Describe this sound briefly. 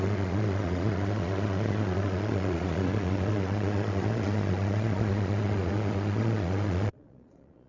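Steady hum of a running electric motor or fan.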